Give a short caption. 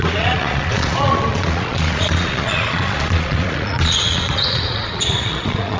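Basketball bouncing on a hardwood gym floor during play, with repeated sharp knocks and short high squeaks of sneakers, all echoing in a large hall.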